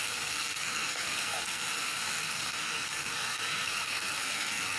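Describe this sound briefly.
Tire track eels sizzling on a hot stone slab over a wood fire, with a wet seasoning paste spooned over them.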